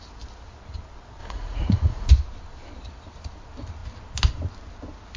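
Small clicks and taps of a metal spool valve body and its gasket being handled and worked apart by hand, with two sharper clicks about two and a half and four and a half seconds in.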